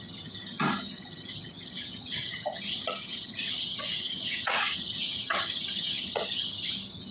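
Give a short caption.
Wooden spoon stirring chicken in a nonstick frying pan: irregular light taps and knocks against the pan.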